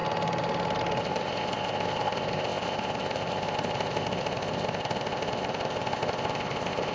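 Film projector running: a steady, fast mechanical clatter with a constant whine.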